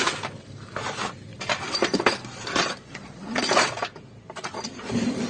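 Loose metal engine parts, the valve springs and valves, clinking and jangling against a steel parts tray as a hand rummages through them and lifts them out, in about six short irregular rattles.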